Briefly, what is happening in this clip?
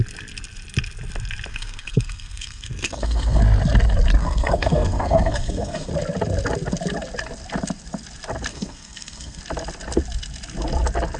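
Muffled underwater sound heard through an action camera's waterproof housing as a freediver swims.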